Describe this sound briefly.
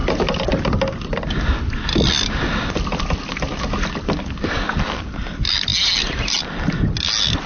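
Spinning reel cranked against a hooked fish.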